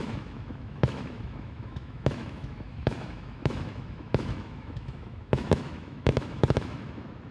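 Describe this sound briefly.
Aerial firework shells bursting one after another.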